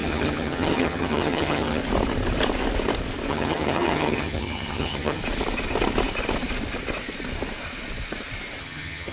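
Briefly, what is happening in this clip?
Mountain bike riding fast down dirt forest singletrack: tyres rolling over dirt and leaf litter, with frequent clicks and knocks from the bike over roots and bumps, and wind buffeting the microphone.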